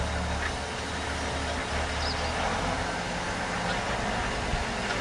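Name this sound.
tractor engine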